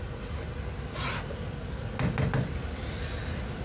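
A wooden spoon working through a crumbly semolina mixture in a pan with a soft scrape, then three quick knocks of the spoon against the pan a little past halfway through.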